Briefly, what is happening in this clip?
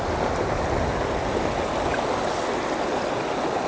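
Flowing river water rushing steadily.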